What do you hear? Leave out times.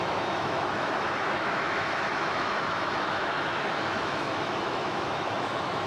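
Boeing 747's four jet engines running at taxi power.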